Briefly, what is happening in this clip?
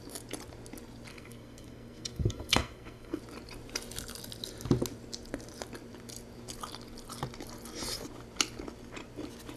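Close-miked eating of rotisserie chicken: meat pulled apart by hand and chewed.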